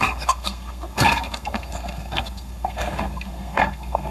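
Light, irregular clicks and scrapes of a small flat screwdriver working the plastic feed gears inside a 3D Systems Cube 3 filament cartridge to advance the PLA. There is a brief scrape about a second in and one sharper click near the end.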